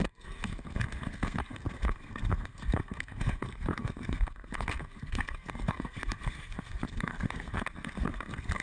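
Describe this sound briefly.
Running dog's footfalls and the jolting of the GoPro strapped to it, heard up close as a dense, uneven run of thumps and knocks with each stride.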